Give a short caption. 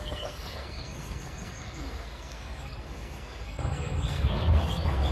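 Outdoor background with birds chirping faintly.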